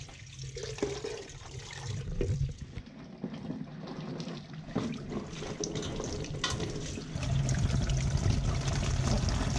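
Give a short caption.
Water running from a tap into a basin, with splashing and swishing as leaves and glutinous rice are washed by hand.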